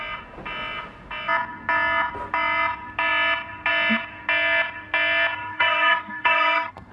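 iPhone alarm going off: a pitched beep repeating a little under twice a second, louder from about one and a half seconds in, and stopping shortly before the end as it is switched off.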